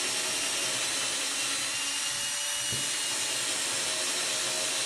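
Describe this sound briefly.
Ridgid 18-volt cordless drill running steadily at speed, its bit boring a hole into a wooden board, with a faint motor whine over the cutting noise.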